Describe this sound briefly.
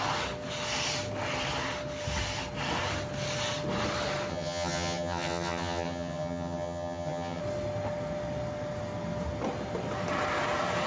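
Canister vacuum cleaner running with a steady whine.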